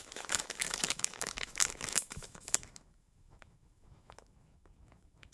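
Plastic bag around a packaged USB cable crinkling as it is handled, dense for about three seconds, then only a few light crackles.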